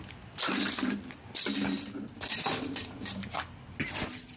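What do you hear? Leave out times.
Irregular scuffing footsteps over concrete and dry fallen leaves, with knocks and rustles of a phone being carried.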